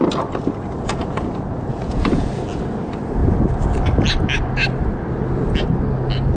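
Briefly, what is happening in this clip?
A hooked catfish croaking now and then as it is handled, a sound likened to laughing, over steady wind on the microphone and a low, steady engine hum.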